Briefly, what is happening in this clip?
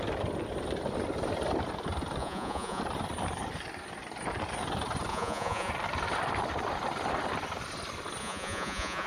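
Helicopter rotor and engine running, a loud, steady chop with a rush of noise.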